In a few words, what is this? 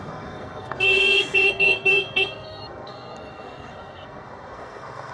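vehicle horn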